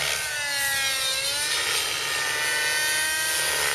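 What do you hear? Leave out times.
Velocity 50 nitro radio-control helicopter flying hard: the glow engine and rotor whine rise and fall in pitch over and over as it is thrown through manoeuvres.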